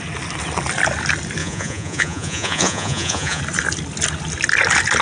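Irrigation water trickling faintly through a wheat field, with a few soft clicks and a short spell of rustling about four and a half seconds in.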